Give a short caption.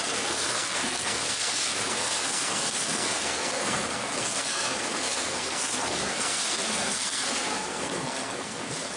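Water lapping and splashing against the hull of a small electric boat, with wind buffeting the microphone.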